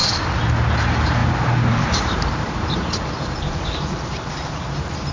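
14-gauge welded wire fencing being worked onto a steel T-post: a sharp metallic click with a brief ring right at the start, then a few lighter ticks about two and three seconds in.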